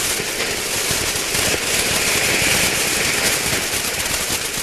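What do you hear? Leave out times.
Leslie Red Blink firework fountain.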